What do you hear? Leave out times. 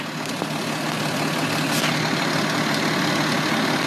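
Hook-lift roll-off truck's diesel engine running steadily while its hydraulic hook arm works to pull a steel dumpster aboard.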